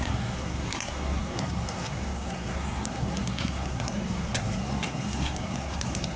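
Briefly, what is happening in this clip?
Hot oil sizzling and crackling in a frying pan as prawn crackers fry, with scattered sharp clicks from metal tongs handling the crackers, over a steady low hum.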